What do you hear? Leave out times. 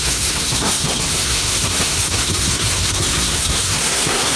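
Steam locomotive working uphill on a mountain rack railway, coming closer and passing.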